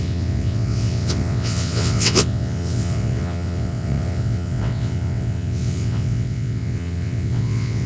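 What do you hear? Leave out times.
A motor vehicle engine running steadily with a low, even hum.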